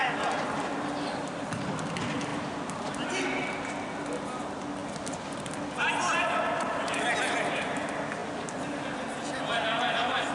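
Players shouting and calling to each other in a reverberant indoor sports hall during a futsal match, with running feet on the court. The loudest calls come near the start, around three seconds in, from about six to seven and a half seconds in, and again near the end.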